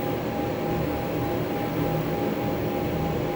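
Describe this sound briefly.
Steady low hum and hiss with a faint continuous high tone, broken only by a couple of faint clicks.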